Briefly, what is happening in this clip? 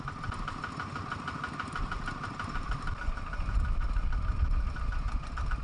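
Single-cylinder diesel engines of two-wheel walking tractors running under load while pulling laden trailers, a rapid, even knocking chug.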